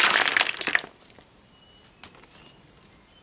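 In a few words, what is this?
rocks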